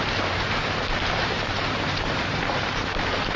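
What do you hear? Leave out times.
Surface noise of an old film soundtrack: a steady hiss with scattered crackles and clicks over a low hum.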